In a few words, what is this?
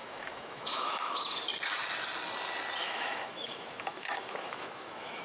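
cicada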